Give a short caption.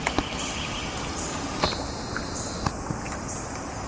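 Pond water lapping and splashing as otters swim and dive, with scattered small clicks and drips.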